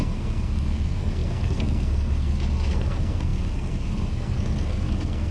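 Jeep Cherokee Trailhawk crawling at low speed down a rocky trail: a steady low engine rumble with a rushing noise over it.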